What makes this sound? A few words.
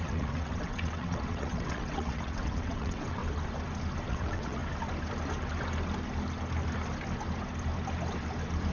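water noise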